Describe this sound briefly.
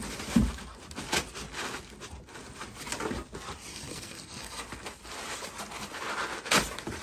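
White foam packing pieces handled and lifted out of a cardboard box: foam rubbing and scraping against foam and cardboard.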